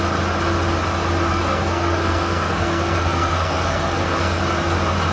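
Steady low hum of running machinery, unchanging throughout.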